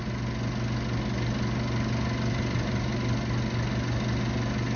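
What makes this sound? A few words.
power tool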